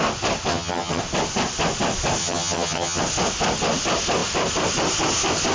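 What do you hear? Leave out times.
South African Railways Class 25NC 4-8-4 steam locomotive working hard with a heavy freight train, its exhaust beats fast and even and growing louder as it approaches.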